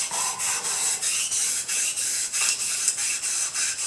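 Straight razor blade stroked lightly across a wet 3000/8000 grit combination waterstone with slurry on it, a steady series of quick, even scraping strokes. The razor's existing edge is being refined and polished on the stone.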